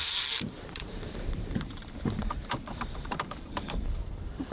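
A loud rush of noise in the first half-second, then scattered sharp clicks and knocks as a baitcasting fishing reel and rod are handled.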